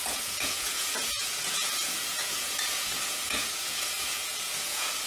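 Chopped onions and spices sizzling in hot oil in a steel pressure cooker while a steel ladle stirs them, with scattered clicks and scrapes of the ladle against the pot.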